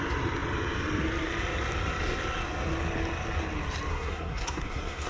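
Traxxas TRX4 RC crawler driving, its electric motor and gear drivetrain giving a steady whir with a faint whine that shifts a little in pitch, and a few light clicks near the end.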